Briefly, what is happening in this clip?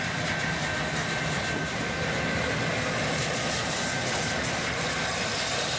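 Freight cars of a long manifest train rolling past at close range, steel wheels clattering on the rails, with a thin high wheel squeal coming and going.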